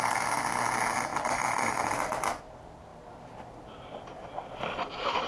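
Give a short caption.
Electric arc welding.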